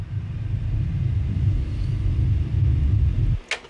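Low rumbling drone from a horror film's soundtrack, building up and then cutting off suddenly about three and a half seconds in.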